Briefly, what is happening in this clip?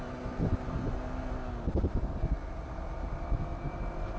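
Yamaha sport bike's engine running steadily in third gear while riding and gaining speed, with wind buffeting the microphone.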